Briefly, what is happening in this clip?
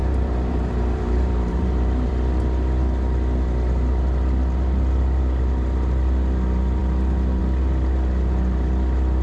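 Outboard motor running steadily under throttle.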